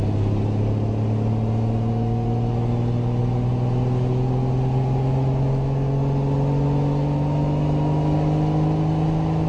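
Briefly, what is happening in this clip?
Triumph GT6 Mk2's two-litre straight-six engine pulling uphill, its revs rising slowly.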